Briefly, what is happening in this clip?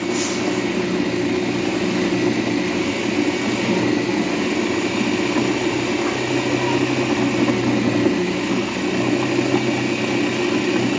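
Bajaj food processor's motor running steadily as it kneads wheat-flour dough in its bowl.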